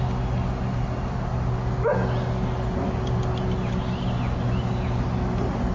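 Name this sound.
dog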